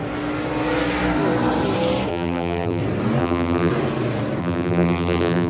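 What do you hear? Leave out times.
A field of dirt-track race cars running at speed around the oval, several engines at once, their pitch rising and falling as the cars pass through the turns and down the straight.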